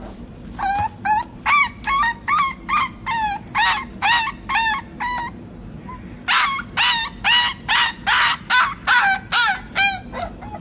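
A puppy yipping: two runs of short, high yips, about two or three a second, with a pause of about a second between the runs.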